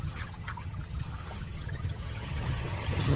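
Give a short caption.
Small waves lapping and splashing against shore rocks.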